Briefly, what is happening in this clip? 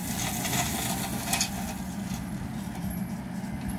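Wacker Neuson ET65 mini excavator running steadily while its boom-mounted forestry mulcher spins and shreds shrubs and brush in a ditch.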